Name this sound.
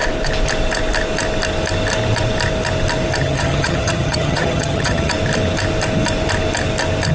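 clock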